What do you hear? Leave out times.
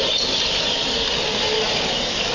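Garden-scale model steam trains running on their track.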